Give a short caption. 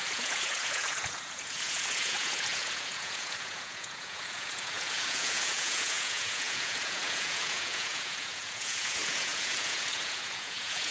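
Surf washing onto a sandy beach.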